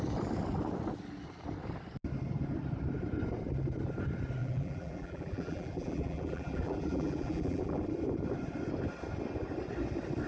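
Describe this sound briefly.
Jet engines of a Spirit Airlines Airbus airliner running as it rolls slowly on the runway: a steady rush with a thin high whine, mixed with wind gusting on the microphone.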